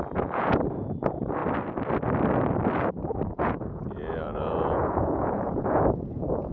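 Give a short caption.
Wind buffeting the microphone in gusts, with choppy water slapping and splashing against the hull of a canoe under way on a windy lake.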